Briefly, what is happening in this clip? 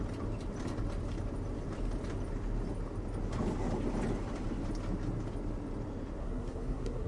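Four-wheel drive's engine and tyres on a rough dirt track, heard from inside the cabin: a steady low drone with scattered knocks and rattles as the vehicle bumps along.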